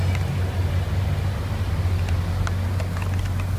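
Steady low background rumble with a few faint clicks and rustles as carded Hot Wheels cars in plastic blister packs are handled.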